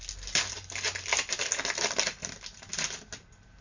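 Foil trading-card pack wrapper crinkling as it is handled and opened, a dense rapid crackle that stops about three and a half seconds in.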